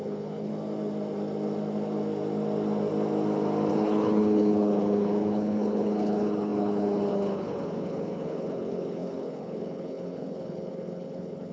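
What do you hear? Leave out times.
Lawn-Boy self-propelled mower's OMC two-stroke engine running steadily while mowing.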